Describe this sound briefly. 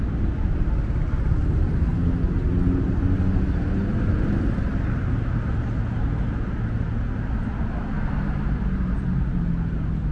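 Road traffic.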